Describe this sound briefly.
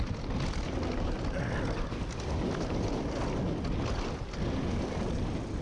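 Mountain bike riding fast down a rocky dirt trail: a continuous rumble and rattle of tyres and bike over stones and ruts, with heavy wind buffeting on the microphone.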